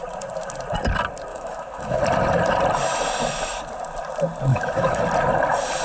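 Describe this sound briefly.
Underwater sound of a scuba diver's regulator breathing, with two long bubbling rushes of exhaled air.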